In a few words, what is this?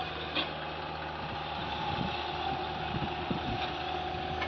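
diesel engine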